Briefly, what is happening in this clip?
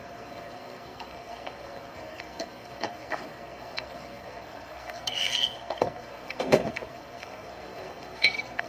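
Spoon clinking and scraping against a plate while eating rice: about a dozen scattered short clinks and scrapes.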